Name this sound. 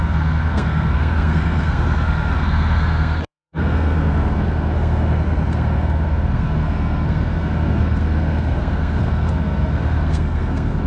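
boat engine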